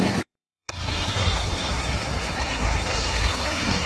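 A short held tone at the very start, cut off, then a faint steady hiss of chicken curry simmering in the pan.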